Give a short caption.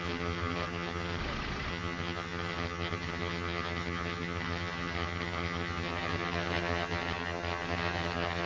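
Steady drone of idling fire-engine and emergency-vehicle engines.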